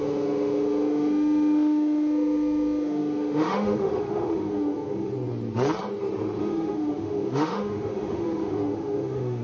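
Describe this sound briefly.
Exhaust of a 2018 Jeep Wrangler JK's 3.6-litre V6, running through a Black Widow Venom 300 muffler with the rear muffler deleted.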